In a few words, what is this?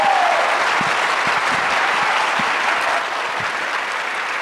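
applause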